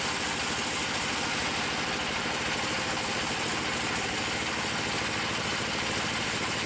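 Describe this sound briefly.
Sawmill bandsaw running steadily as its blade rips lengthwise through a teak log: a loud, constant machine noise that does not change through the cut.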